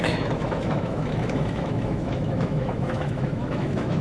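Steady background noise of a retail store, an even hum and murmur, with a few faint ticks.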